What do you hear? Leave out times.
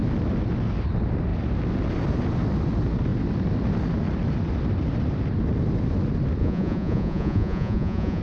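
Loud, steady wind rush over the microphone of a camera mounted outside a Cessna 172, with the aircraft's engine and propeller mixed in, on short final and landing in a gusty crosswind.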